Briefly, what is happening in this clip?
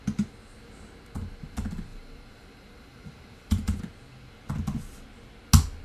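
Computer keyboard typed on in short, irregular bursts of keystrokes.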